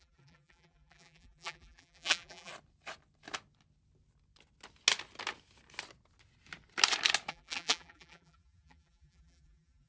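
A paper envelope being torn open and the letter inside unfolded: scattered short rips and rustles of paper, the loudest cluster about seven seconds in.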